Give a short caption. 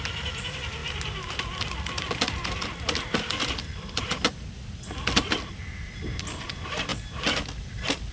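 Traxxas TRX-4 RC crawler on Traxx tracks driving over rocks: an electric motor and drivetrain whine that rises and falls with the throttle, with frequent clicks and knocks as the tracks and chassis strike rock.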